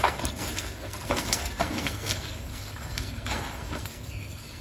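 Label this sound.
footsteps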